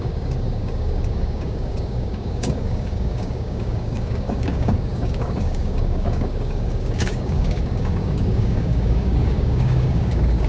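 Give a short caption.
Car driving over a rutted, snow-covered road: a steady low rumble of engine and tyres.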